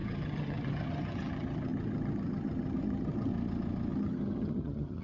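JCB 541-70 telehandler's diesel engine running steadily at idle, close to the microphone. About four and a half seconds in it starts to drop in level and fade away.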